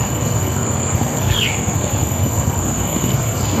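Steady high-pitched buzzing drone of insects in the trees, with a single bird call, a quick downward-sliding whistle, about one and a half seconds in, over a low rumble.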